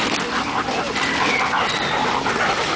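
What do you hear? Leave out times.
Dogs panting hard while they run and play-wrestle, with short noisy breaths and scuffling.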